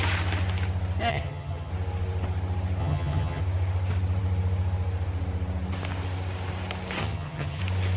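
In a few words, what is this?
engine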